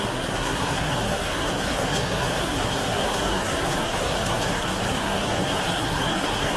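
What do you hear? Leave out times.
Steady rain with scattered fine drip ticks, under a distant frog chorus that holds a continuous high trill.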